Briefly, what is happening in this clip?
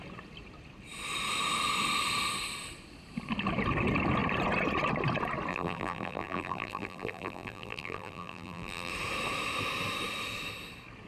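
Scuba diver breathing through a regulator underwater.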